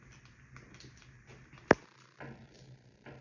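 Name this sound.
fork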